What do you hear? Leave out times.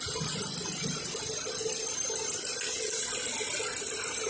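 Kia Rio engine idling steadily, a smooth hum with a fine, fast, even ticking on top.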